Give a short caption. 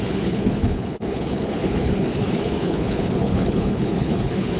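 Cabin noise inside an electric Tesla driving in heavy rain: a steady low rumble of tyres on the wet road, with rain hitting the glass roof and windshield.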